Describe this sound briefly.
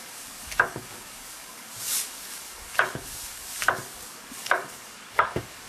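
Kitchen knife slicing button mushrooms.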